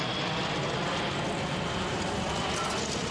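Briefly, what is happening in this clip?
A Boeing C-17 Globemaster III's four turbofan jet engines as the transport passes low overhead: loud, steady jet noise.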